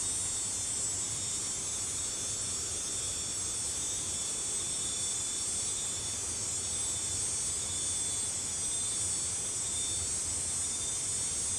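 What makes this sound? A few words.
insects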